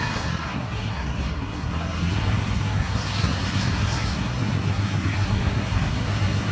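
Steady low rumble of urban background noise, like distant traffic, getting slightly louder about halfway through.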